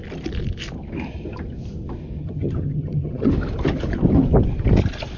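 Wind buffeting the microphone over water moving around a small boat, with irregular knocks from handling a fish on the gunwale. It grows louder in the second half.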